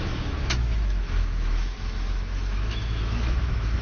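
Bus engine running steadily under way, heard from inside the passenger cabin as a deep, loud drone. The drone dips briefly about two seconds in, and a single sharp click comes a little under a second in.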